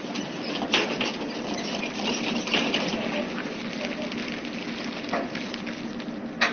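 Steady low mechanical hum with crackling and several sharp clicks and knocks as a GT8 tram car is drawn slowly onto a low-loader trailer.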